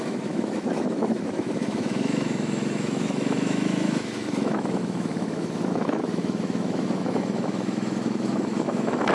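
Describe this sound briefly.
Steady engine and road noise of a vehicle driving along a mountain road.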